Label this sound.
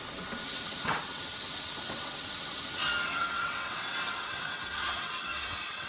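table saw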